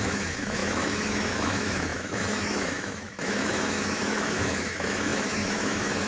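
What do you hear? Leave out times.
Electric hand mixer running at speed, its beaters whirring through cake batter of egg, sugar and oil in a glass bowl.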